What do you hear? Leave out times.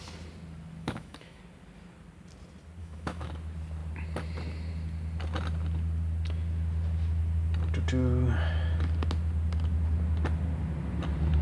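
Desk items and drawing paper being moved and set down.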